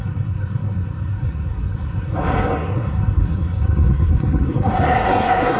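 Approaching CN freight train's diesel locomotive sounding its multi-note air horn: a short blast about two seconds in, then a long blast from about four and a half seconds in that carries on. A low rumble runs underneath.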